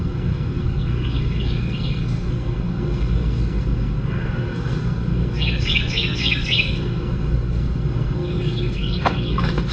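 A small bird chirping in short quick runs, faintly about a second in and more clearly near six seconds with about five notes, over a steady low hum.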